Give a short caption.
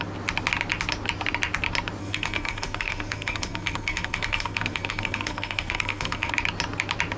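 Fast, continuous typing on a Through75 mechanical keyboard.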